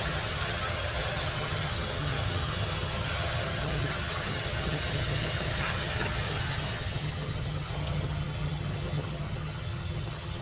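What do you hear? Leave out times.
A steady, high-pitched trilling chorus of forest insects, over a low rumble.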